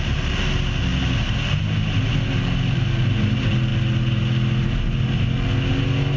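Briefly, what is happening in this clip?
Race car engine at speed on a track lap, its pitch climbing and falling again and again as it accelerates and slows, over steady wind and road noise at the bonnet-mounted camera.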